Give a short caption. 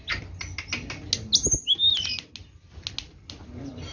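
Caged Cyornis blue flycatcher (tledekan) giving short high whistled chirps among sharp clicks and wing flutters.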